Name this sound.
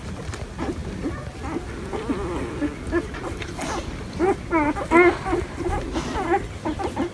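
puppy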